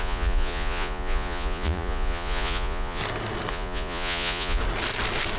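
Foil and paper burger wrappers crinkling in soft, irregular rustles as they are unwrapped, with a few dull low knocks.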